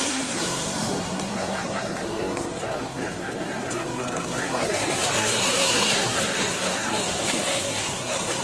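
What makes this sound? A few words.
motorcycle engine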